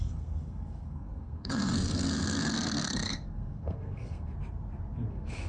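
A sleeping cat snoring: one long snore about one and a half seconds in, lasting about a second and a half, with faint breathing noise around it.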